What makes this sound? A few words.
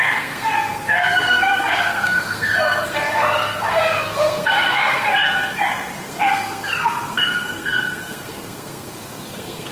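hounds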